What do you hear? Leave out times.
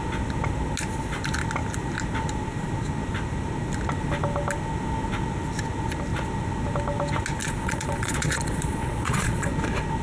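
Scattered clicks and taps of small die-cast metal and plastic toy vehicles being handled, picked up and set down on a table, in small clusters, over a faint steady hum.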